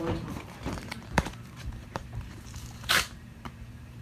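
Paper envelope being handled and torn open: scattered paper rustles and clicks, with a short tearing rip about three seconds in.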